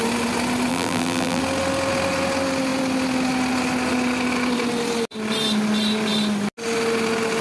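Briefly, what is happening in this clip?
Sonalika 750 tractor's diesel engine running as the tractor is driven along, a steady drone whose pitch rises and falls slightly with the throttle. The sound breaks off briefly a few times.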